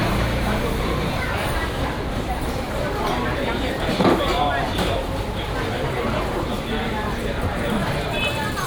花壇公有市場, Huatan Township - in the public market
Walking in the public market
18 March 2017, ~11:00